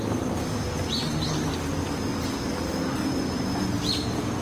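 Woodland ambience: three short bird chirps over a steady high insect drone, with a low steady rumble beneath.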